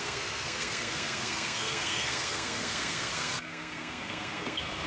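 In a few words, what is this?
waterfall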